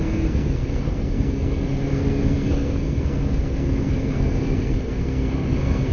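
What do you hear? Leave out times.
Sport motorcycle engine running at a steady cruise.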